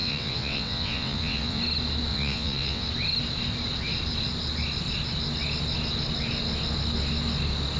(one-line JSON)
{"title": "水上巷, 桃米里, Nantou County - At the corner of the road", "date": "2016-06-08 05:25:00", "description": "early morning, Next to the river, Insects sounds, Chicken sounds", "latitude": "23.94", "longitude": "120.92", "altitude": "476", "timezone": "Asia/Taipei"}